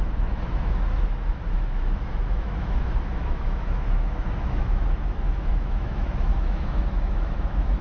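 Caterpillar IT62H wheel loader's diesel engine running as the machine travels with a load on its forks: a steady low rumble.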